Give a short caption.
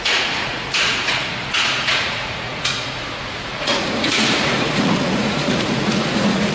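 Horizontal flow pack machine running: a steady mechanical whir with irregular sharp clacks.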